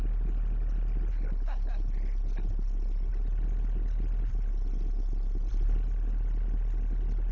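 An 18-inch subwoofer pushing a steady, very deep bass note at high volume, so loud that it overloads into a distorted, rattling rumble.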